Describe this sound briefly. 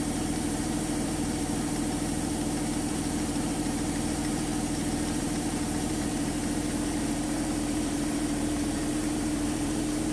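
Model traction steam engine running steadily on compressed air, turning its flywheel and driving a flat belt to a jack shaft, with air compressors running to keep up with the load.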